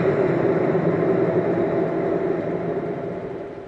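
Steady car engine and road hum, fading out gradually to silence.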